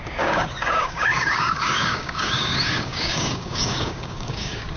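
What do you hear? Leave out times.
Large brushless RC truck (Arrma Outcast 8S) running over dirt and grass: repeated knocks and rattles from the chassis and suspension.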